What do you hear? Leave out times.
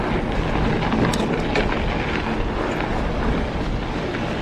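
Mountain bike rolling along a loose dirt trail: a steady rush of tyre noise and rattle mixed with wind on the mic.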